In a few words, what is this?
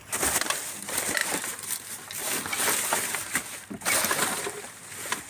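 plastic rustling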